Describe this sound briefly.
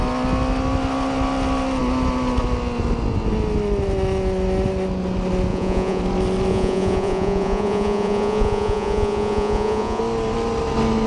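Sportbike engine heard from the rider's seat while lapping a racetrack.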